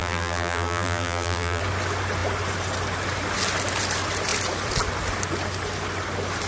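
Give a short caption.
Steady rushing noise of water, with a low steady hum underneath.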